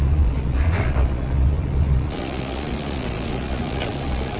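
Low, steady engine rumble of an airport apron bus heard from inside the cabin. About two seconds in it cuts abruptly to steady apron noise beside a parked jet airliner: an even hiss with a faint steady whine.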